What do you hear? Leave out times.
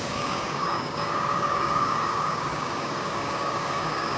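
Carpet-cleaning power equipment running steadily.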